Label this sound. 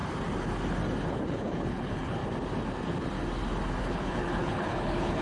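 diesel train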